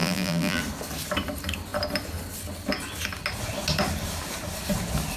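Light metallic clicks and clinks of a new piston and its piston pin being handled and the pin pushed through the piston and connecting rod of a Linhai 300 ATV engine: one sharp click right at the start, then a few soft taps about three to four seconds in.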